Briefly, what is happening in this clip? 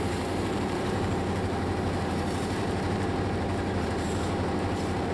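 Diesel locomotive engine running as the locomotive moves slowly, heard from the cab and side walkway.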